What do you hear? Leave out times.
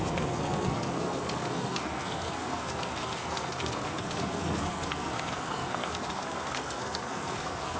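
Heavy rain falling.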